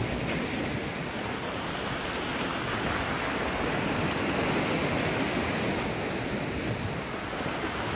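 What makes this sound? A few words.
sea waves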